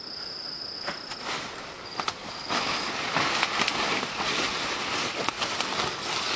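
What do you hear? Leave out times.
An insect's high, steady trill that breaks off and resumes.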